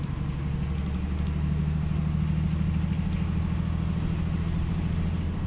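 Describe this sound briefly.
Inside an Ikarus 127V city bus on the move: the engine hum and road noise of the bus in motion.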